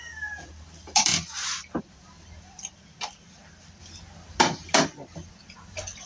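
Plates and dishes knocking and clinking on a wooden table as they are moved, a few separate knocks with the loudest about half a second in and near the middle. The end of a rooster's crow fades out at the start.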